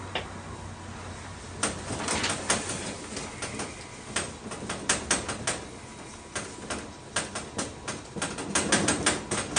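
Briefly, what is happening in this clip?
Dry-erase marker squeaking and scratching across a whiteboard as words are written, in quick runs of strokes with short pauses between words.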